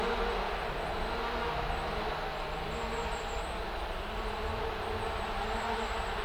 Sudeikių sen., Lithuania, woodcutters
mechanical woodcutters chorus in the forest's ambience
Voverynė, Lithuania, 30 September 2015, 11:45